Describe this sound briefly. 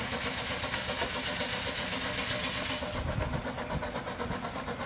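5/8-scale Wood Brothers 22/70 steam traction engine working.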